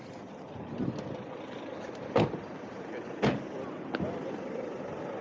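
City street and traffic noise with indistinct voices in the background, broken by a few sharp knocks; the two loudest come about two and three seconds in.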